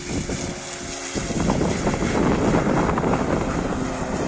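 Gusty wind buffeting the microphone: a loud, irregular low rumble that strengthens about one and a half seconds in, with a faint steady hum under it at first.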